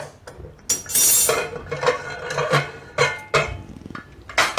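A hard-anodised pressure cooker being opened after cooking: a short hiss of leftover steam about a second in as the whistle weight is lifted with a steel spatula, then a series of metal clanks and clinks as the lid is twisted free and lifted off, the loudest clank near the end.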